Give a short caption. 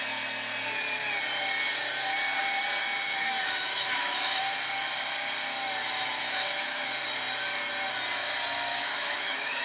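Parkside 20 V cordless circular saw running through a long cut in wood, its motor pitch wavering up and down as the load changes. The saw is on a part-charged battery that is running flat.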